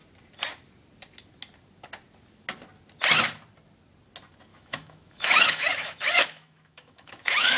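Handheld electric drill fitted with a socket, run in four short bursts that spin up and wind down, driving bolts back into a small engine during reassembly. A few light metallic clicks come before the first burst.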